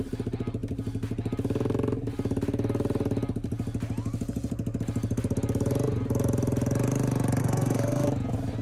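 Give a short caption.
Yamaha R15's single-cylinder four-stroke engine running through a fitted truck-style 'suos' exhaust, giving a loud, rapid exhaust beat. The revs rise and fall several times as the throttle is worked.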